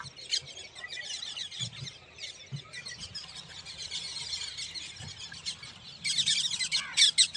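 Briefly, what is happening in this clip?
A flock of small birds chirping and twittering, many calls overlapping.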